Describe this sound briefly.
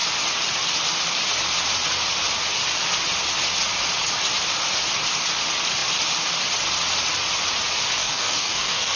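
Steady rain falling, an even hiss with a few faint scattered ticks.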